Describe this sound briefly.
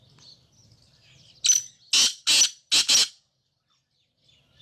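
Caged male black francolin (Sindhi kala tetar) giving its harsh, grating call.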